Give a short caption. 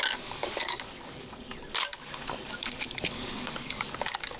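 Shells being pushed into the magazine tube of a 20-gauge semi-automatic shotgun: an irregular string of sharp metallic clicks and snaps from the loading port and shell latch.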